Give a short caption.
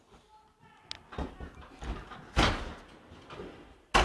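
Wooden doors being slammed and rattled.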